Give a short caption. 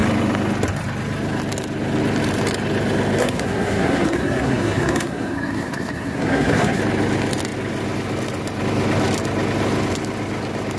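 A machine's mechanism running steadily.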